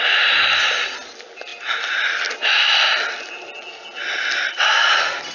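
A person breathing heavily: several loud, hissing breaths, one after another, with short pauses between them.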